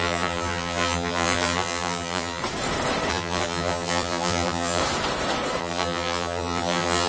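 CRH2 Hexie high-speed electric multiple unit passing close by at speed: a steady loud rush of wheels on rails, with repeated clicks as the bogies run over rail joints and switches.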